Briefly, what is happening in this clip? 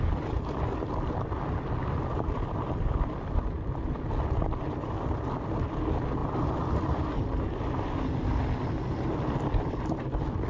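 Fat bike riding rocky desert singletrack: its 4.8-inch Maxxis Colossus tyres rolling over gravel and stones make a steady rolling rumble, mixed with wind buffeting the camera microphone.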